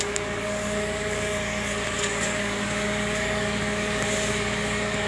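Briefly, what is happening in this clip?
A steady, even machine hum at one constant pitch.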